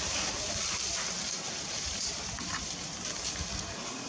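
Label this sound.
ambience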